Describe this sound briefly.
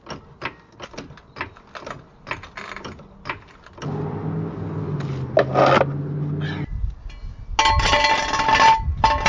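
A floor jack and steel jack stands being set under a car.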